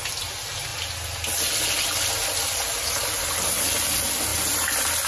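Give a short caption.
Mustard seeds and urad dal crackling in hot oil in an iron kadai.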